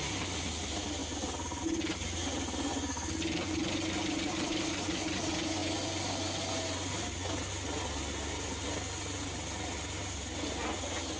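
Duromax 440XPE 18 hp small engine running at low speed, pulling a car in first gear, with a steady low hum and a short knock about one and a half seconds in.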